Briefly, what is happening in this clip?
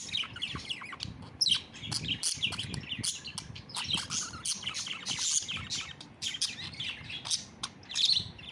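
Budgerigar chattering in a fast, continuous stream of high chirps and squawks, with occasional sharp clicks.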